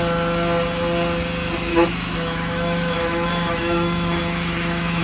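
Corded random orbital sander running at a steady speed while sanding a yellowed plastic headlight lens, with one brief knock about one and a half seconds in.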